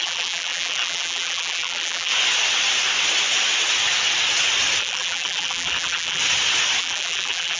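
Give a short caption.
Heavy rain falling steadily on concrete, with a stream of runoff pouring off a roof edge and splashing onto the wet ground.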